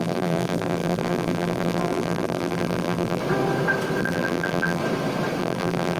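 Steady cabin rumble inside an Airbus A380-861 taxiing after landing, with a few faint short high pips from about three seconds in.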